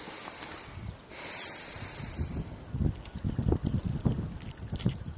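Handling noise from jacket fabric rubbing over the camera microphone. A louder rush of rubbing comes about one and a half seconds in, then irregular low thuds and knocks.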